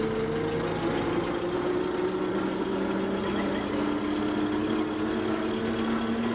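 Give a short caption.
Engine of a 1927 bus running under way, heard from inside the passenger saloon.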